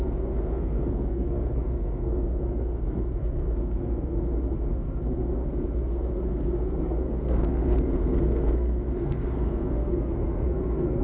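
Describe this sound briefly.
Steady wind rumble on a bicycle-mounted camera's microphone while riding at speed, with the tyres running on asphalt.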